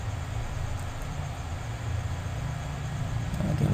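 Steady background noise: an even hiss over a low rumble, with no distinct events.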